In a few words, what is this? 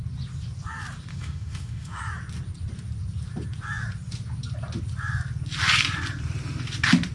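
bird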